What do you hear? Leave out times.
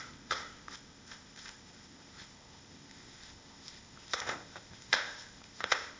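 Cat chewing and smacking on canned sausage, a run of sharp wet clicks.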